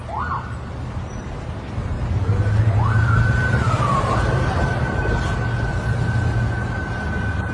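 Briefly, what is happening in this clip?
Vehicle sirens in a convoy of pickup trucks.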